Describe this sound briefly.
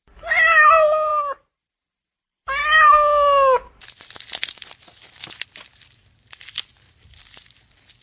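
An alpaca gives two loud calls, each falling in pitch.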